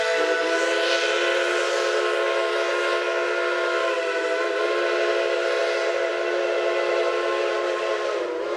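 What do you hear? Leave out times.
Two steam locomotives at work on a narrow-gauge passenger train: rapid exhaust beats and running noise.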